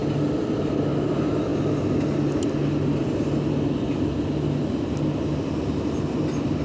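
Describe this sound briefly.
Steady low rumble of a vehicle heard from inside it.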